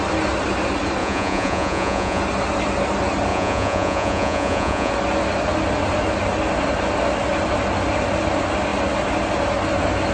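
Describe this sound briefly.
Sanriku Railway 36-700 series diesel railcar idling at a standstill: a steady engine hum with several held tones over a low rumble.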